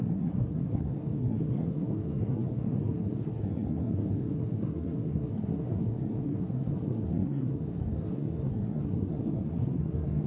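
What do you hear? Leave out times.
Steady jet airliner cabin noise heard from inside the passenger cabin: an even, deep rush that holds unchanged throughout.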